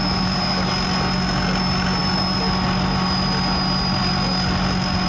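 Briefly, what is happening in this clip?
A large engine running steadily at one constant speed, with a thin high whine held over it.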